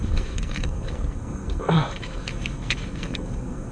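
Fishing reel ticking irregularly as a hooked bass is fought and reeled in, over a low wind rumble on the microphone. A short grunt comes about two seconds in.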